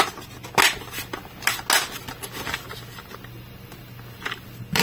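Hard plastic playset parts clicking and snapping together as a road piece is fitted onto the base plate. There are two loud snaps about a second apart in the first two seconds, then a few fainter clicks and rattles of the plastic being handled.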